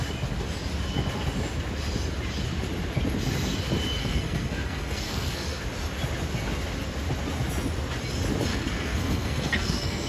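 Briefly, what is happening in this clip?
Two Freightliner Class 66 diesel locomotives, EMD two-stroke V12 engines running, pass at the head of an intermodal container train. A long rake of container wagons follows, rumbling by with wheel squeal.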